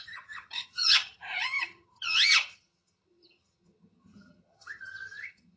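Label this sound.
parakeet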